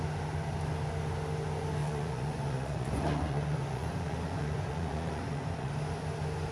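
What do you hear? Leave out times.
Hitachi ZX350LCH-6 excavator's Isuzu diesel engine running steadily as the boom, stick and bucket are worked and the upper structure slews.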